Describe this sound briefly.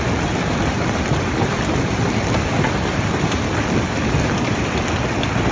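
Hailstones pelting a shingle roof and concrete driveway in a dense patter of small impacts.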